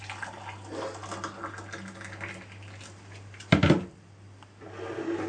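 Hot water poured from an electric kettle into a ceramic mug, followed about three and a half seconds in by a loud sharp clunk, and a second, shorter clatter near the end.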